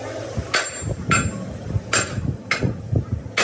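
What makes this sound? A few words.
hammer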